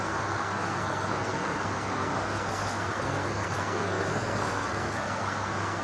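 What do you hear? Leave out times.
Steady background noise with a low hum, unchanging in level, with a few faint taps scattered through it.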